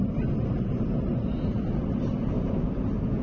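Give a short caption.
Singapore MRT Downtown Line train running through a tunnel, heard from inside the carriage: a loud, steady low rumble that holds unchanged throughout.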